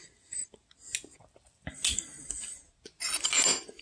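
A metal spoon clicking against a plate a few times, with a louder scrape about three and a half seconds in.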